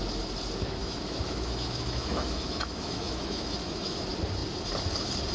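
Steady roar of a gas burner under an aluminium karahi of simmering chicken curry, with a few light clinks of the steel ladle against the pan as it is stirred.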